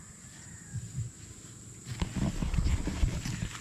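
Outdoor wind rumbling on a phone's microphone, getting louder and rougher from about halfway, with a sharp click just after halfway as the phone is handled. A faint steady high whine runs underneath.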